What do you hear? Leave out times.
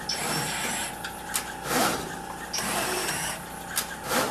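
DDM Novastar LS60V pick-and-place machine running a placement program.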